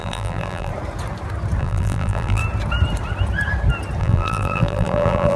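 A horse's hoofbeats thudding on soft, worked arena dirt as it lopes the barrel pattern.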